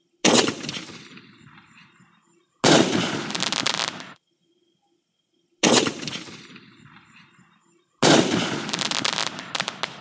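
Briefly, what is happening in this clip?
Titan sky shot aerial firework going off.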